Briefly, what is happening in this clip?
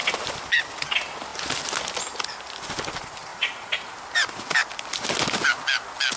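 Blue jays foraging on the ground: many short, sharp ticks and taps as they peck and hop in dry wood chips, with a few harsh, honking calls.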